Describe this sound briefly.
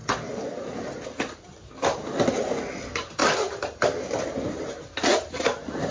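Skateboard wheels rolling and carving around a concrete bowl: a rolling rumble that swells and fades as the board pumps through the turns, broken by many sharp clacks and knocks from the board and trucks.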